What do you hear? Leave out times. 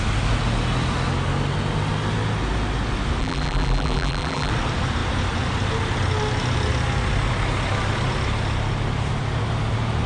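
Yamaha MT-09's inline-three engine running in slow, stop-and-go traffic.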